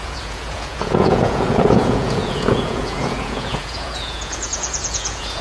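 Steady heavy rain, with a sudden crack of thunder about half a second in that rumbles and fades over the next two or three seconds. Small birds chirp through the rain, one giving a fast high trill near the end.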